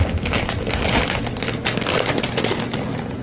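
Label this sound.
plastic bag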